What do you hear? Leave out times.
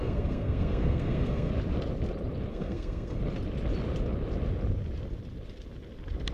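Wind rushing over a bike-mounted Contour+ action camera's microphone during a fast downhill mountain-bike descent, mixed with tyre and frame rumble from the dirt trail; the noise swells and eases with speed.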